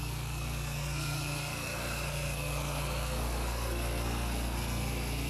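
Pressure-washer engine running steadily, with the constant hiss of water spraying from the wand onto vinyl siding as the house is wetted down before the sodium hypochlorite soft wash.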